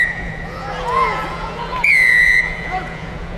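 Rugby referee's whistle blown twice, two blasts of about half a second each, about two seconds apart. Each blast dips slightly in pitch as it starts, then holds steady. It signals the referee calling play back.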